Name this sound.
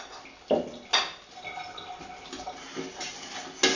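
water tap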